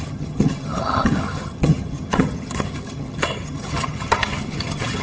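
A handful of soft, irregular taps, about six spread over several seconds, with a brief faint rustle near the start.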